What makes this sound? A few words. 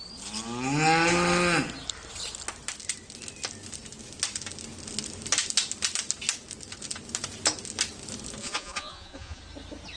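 cow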